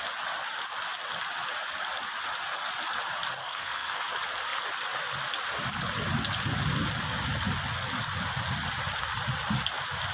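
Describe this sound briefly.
Heavy tropical rain pouring onto broad tree leaves and banana leaves, a dense steady hiss.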